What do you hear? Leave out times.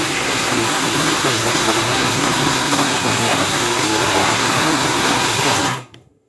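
Electric food chopper's motor running, its blade grinding a thick kofta mixture of beef mince, bread and gram flour in a glass bowl.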